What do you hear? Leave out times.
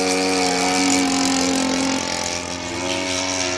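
Engine and propeller of a radio-controlled scale warbird model flying overhead.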